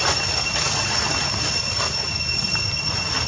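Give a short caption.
Steady high-pitched drone of cicadas, two unbroken tones over a hiss, with a low rumble beneath.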